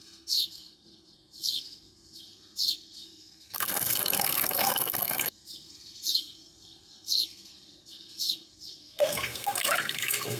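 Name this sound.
toy motor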